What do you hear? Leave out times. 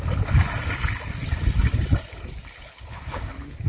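Wind rumbling on the microphone, with water splashing and sloshing as men wading in a pond lift a fishing net out of the water.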